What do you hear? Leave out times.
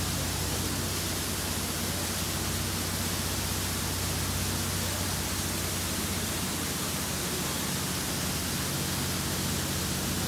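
Motorboat under way at speed: a loud, steady rush of wind and churning wake water.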